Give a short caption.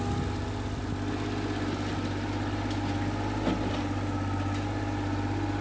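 Caterpillar mini excavator's diesel engine running steadily at an even pitch.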